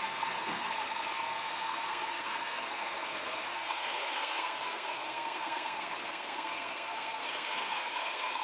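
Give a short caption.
Large horizontal band sawmill running, its blade sawing lengthwise through a big red hardwood log.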